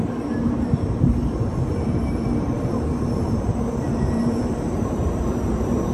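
Shinkansen bullet train rolling along a station platform at low speed: a steady rumble of wheels on rail with a steady electric hum over it.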